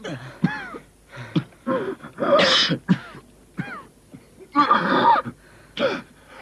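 A mud-soaked man coughing, clearing his throat and gasping for breath in a run of short, separate outbursts, the loudest about four and a half seconds in. He is choking after being trapped in a flooding, suffocating tunnel.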